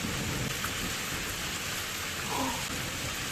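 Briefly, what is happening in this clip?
Heavy downpour of rain during a strong thunderstorm, with rolling thunder.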